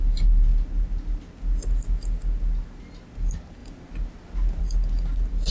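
Typing on a computer keyboard: faint key clicks in short runs with pauses between, busiest near the end, over a low hum.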